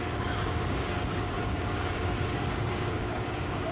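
Steady low rumble of outdoor amusement-park noise, with a faint steady hum above it and no distinct events.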